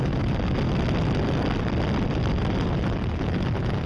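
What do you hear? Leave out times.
Heavy wind buffeting on a vehicle-mounted camera's microphone, mixed with the running engine of a Can-Am at road speed. The noise holds steady and loud.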